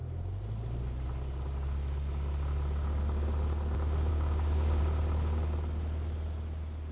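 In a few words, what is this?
airplane engine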